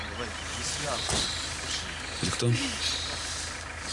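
A car engine idles with a steady low hum, heard from inside the cabin. A single sharp click or knock sounds about a second in.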